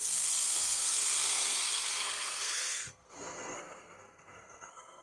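A man's forceful hissing breath through the mouth for about three seconds, cutting off sharply, then quieter, fading breathing, as he braces through a hip isometric hold.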